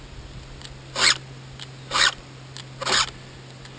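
Round file stroked across the cutter teeth of a Stihl chainsaw's chain, three short file strokes about a second apart, sharpening a chain dulled by cutting dead wood.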